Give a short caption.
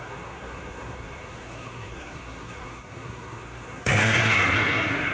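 Honor guard drill impacts on a marble floor, echoing through a large stone hall: two sharp knocks.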